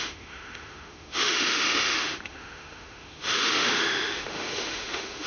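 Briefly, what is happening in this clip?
Fabric rustling and handling as sleeping gear is laid out.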